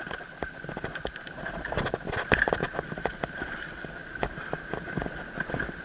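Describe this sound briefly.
Mountain bike ridden fast over a rough forest trail, heard from a head-mounted camera: constant rattling and knocking from the bike and mount over bumps, with a steady high whine underneath.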